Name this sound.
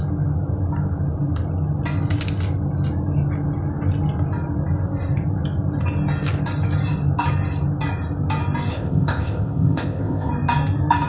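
scissors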